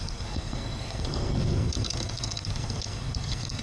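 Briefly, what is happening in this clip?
Computer keyboard keys clicking as code is typed and deleted, in irregular single taps and short quick runs over a low steady hum.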